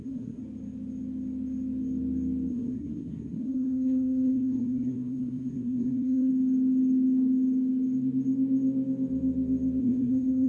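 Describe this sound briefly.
Crystal singing bowls sung with a mallet circling the rim: a strong steady ringing tone that swells and fades, over several lower sustained gong and bowl tones.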